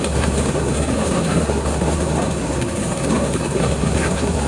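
Ford F-350 truck engine idling steadily on a cold start, still warming up, with the water pump a little noisy.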